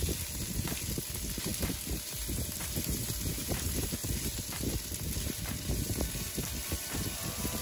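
Diced onion and red pepper sizzling in a cast-iron skillet while a silicone spatula stirs them, with frequent small scrapes of the spatula against the pan.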